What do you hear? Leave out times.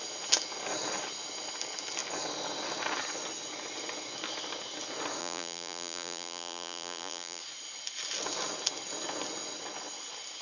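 Oxy-acetylene torch flame hissing steadily as it heats and brazes a joint on a steel hydraulic line.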